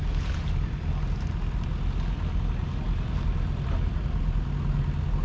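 A 2010 JCB Fastrac 3200 tractor's 6.7-litre six-cylinder diesel idling steadily.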